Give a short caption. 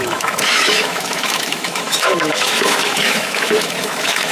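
Liquid splashing and sloshing in a large pot of goat head curry as coconut is added and stirred in with a metal ladle, with occasional clicks of the ladle against the pot.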